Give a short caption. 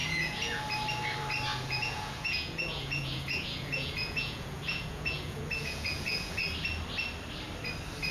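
Swallows twittering: quick runs of high, clipped chirps that carry on throughout, thinning out and picking up again.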